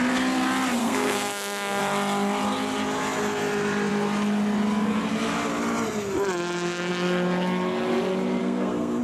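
Volkswagen Beetle rallycross cars' engines running hard at high revs. The engine note drops and settles at a new pitch about a second in, again about six and a half seconds in, and once more near the end, as the drivers shift or lift.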